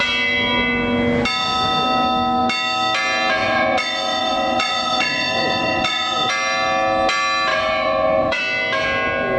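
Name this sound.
church bells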